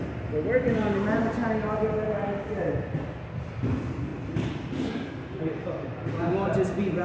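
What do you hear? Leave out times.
Grappling on gym mats: a few sharp thuds of bodies hitting the mat.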